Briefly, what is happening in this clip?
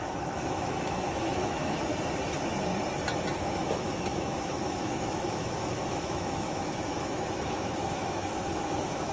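Steady rushing noise of a stir-fry kitchen: a gas wok burner and extractor fan running without a break, with a few faint clinks.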